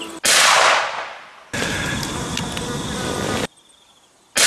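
Two .22-250 Remington rifle shots, one about half a second in and one near the end, each a sudden bang whose echo dies away over about a second.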